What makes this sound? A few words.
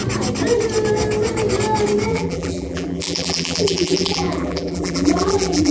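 paint marker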